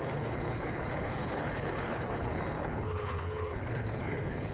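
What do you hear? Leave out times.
Racing sidecar outfit's engine running hard at high revs under steady engine noise.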